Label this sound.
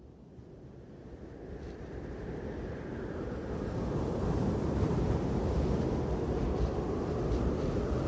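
rumble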